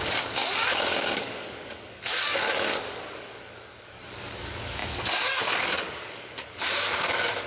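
Pneumatic impact wrench running in four short bursts, driving bolts home while the Mitsubishi Pajero's V5A5A automatic transmission is bolted into place.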